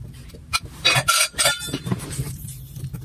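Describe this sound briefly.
Metal hand tools on a stuck Kohler push-button shower diverter: a 3/4-inch socket and breaker bar clicking and scraping against the brass cartridge as it is worked loose.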